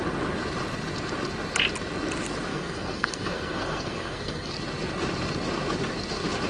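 Steady low rumble with faint crackling and crunching, and one sharper crack about one and a half seconds in: canal ice breaking up against the hull of a barge pushing through it.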